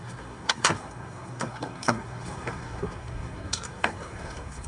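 Scattered light clicks and knocks of hand tools and parts being handled in a car's engine bay while the coil pack is worked loose and its wiring disconnected, over a faint steady low hum.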